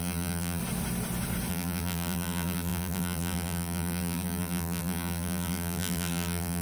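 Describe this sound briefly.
Hobby spray booth's exhaust fan running: a steady motor hum with an even airy hiss.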